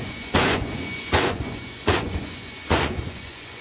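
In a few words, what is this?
jet truck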